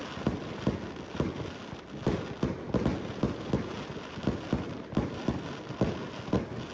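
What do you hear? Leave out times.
Fireworks display.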